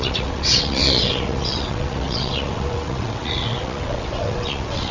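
Small birds chirping, a string of short high chirps scattered throughout, over a steady low background rumble.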